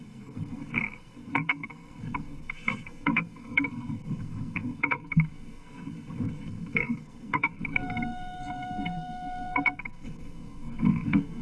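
Low, steady rumble of water and wind around a small boat at sea, with irregular sharp knocks and clacks. Past the middle there is a steady tone that lasts about two seconds.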